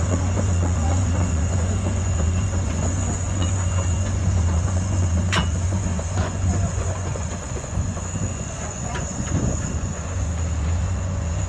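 Caterpillar 320B tracked excavator's diesel engine running steadily as the machine moves and swings toward the dump truck, with one sharp knock about five and a half seconds in.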